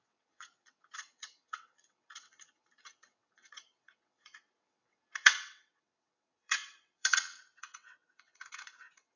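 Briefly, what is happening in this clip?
Hand screwdriver tightening the small Phillips screws that hold a 2.5-inch SSD in its 3.5-inch adapter bracket.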